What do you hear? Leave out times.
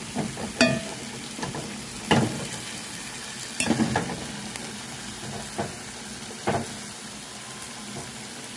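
Food sizzling as it fries in a pot.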